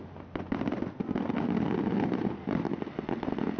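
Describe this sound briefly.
Aerial firework shells bursting one after another.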